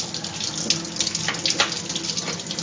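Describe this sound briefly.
Kitchen tap running onto hands and a soaked salt cod steak in a stainless steel sink, water splashing as fingers rub the fish clean of its loosened scales.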